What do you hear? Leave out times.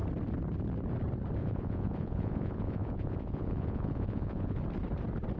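Can-Am Ryker Rally three-wheeler cruising at a steady highway speed: steady wind rush buffeting the microphone over the machine's engine and road noise.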